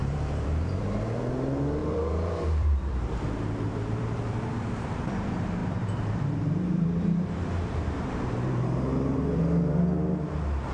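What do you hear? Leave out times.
Exhaust of a Mercury Cougar with a Trubendz catback quieted by a Dynomax Super Turbo muffler, as the car pulls away and accelerates through the gears in several rising revs.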